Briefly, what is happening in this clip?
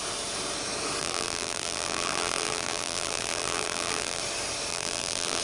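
Gravity-feed airbrush spraying thinned black acrylic paint: a steady hiss of air without a break.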